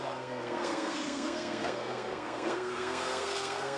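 Racing car's engine under hard acceleration on a hill climb, its pitch rising and falling back several times.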